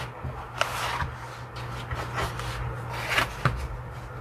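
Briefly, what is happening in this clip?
Paper and leather rustling as a leather traveler's notebook is opened and its pages are pressed flat by hand: irregular swishes and scrapes.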